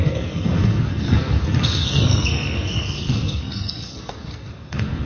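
A basketball bouncing on a court during play, among knocks and short high squeaks.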